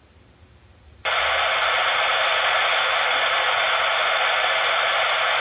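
Steady radio static from a Uniden scanner's speaker, playing back a narrowband FM recording that carries only noise. It starts abruptly about half a second in and cuts off sharply at the end.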